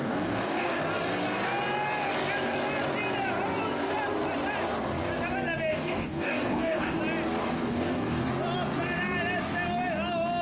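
Several modified dirt-track race cars' engines revving together off the start, each one's pitch rising and falling in overlapping sweeps as they accelerate across the track.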